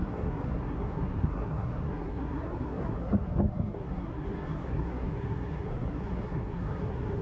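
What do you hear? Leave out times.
Ship's engine running with a steady low hum as the tall ship Pelican of London manoeuvres away from the quay, under outdoor harbour noise.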